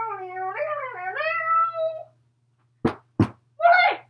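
A long, high, wavering wail lasting about two seconds, dipping and rising in pitch, then two sharp clicks about three seconds in and the start of another wail near the end.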